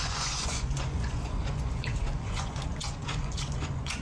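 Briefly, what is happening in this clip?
Close-miked chewing and biting of a stir-fry of greens and shrimp with rice: a dense, irregular run of crunches, clicks and wet mouth sounds, over a steady low hum.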